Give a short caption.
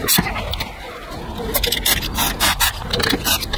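Irregular light clicks and scraping of hand work on the engine's throttle linkage.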